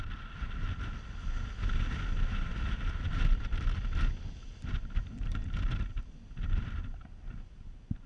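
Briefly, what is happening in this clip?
Wind buffeting the microphone in uneven gusts, over the hiss of surf breaking on the shore.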